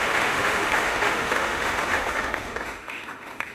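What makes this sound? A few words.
audience applause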